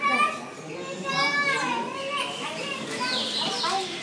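Children's high-pitched voices calling and chattering, with one long wavering call about one and a half seconds in.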